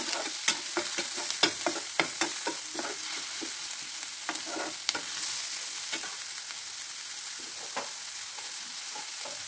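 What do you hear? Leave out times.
Chopped onion sizzling in hot oil in a frying pan. A metal spatula scrapes and knocks against the pan as the onion is stirred.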